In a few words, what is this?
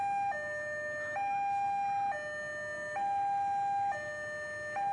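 crossing alarm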